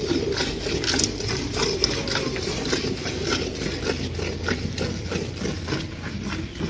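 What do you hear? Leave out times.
Milk squirting in quick, steady strokes from a cow's teats into a steel bucket as she is milked by hand.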